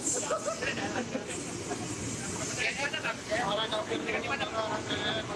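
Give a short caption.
KRL Commuter Line electric multiple unit running in along the platform close by: a steady rumble of wheels and traction motors.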